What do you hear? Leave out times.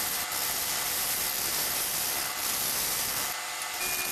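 Wood lathe spinning while a turning tool cuts and reshapes the top of an epoxy resin and wood lid, a scraping cutting sound, played back sped up. The sound changes abruptly at several cuts in the footage.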